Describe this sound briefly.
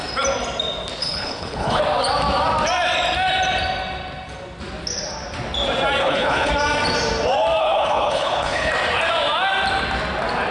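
Basketball game sounds in a large hall: a ball bouncing on the wooden court, with players' shouts and calls, all echoing.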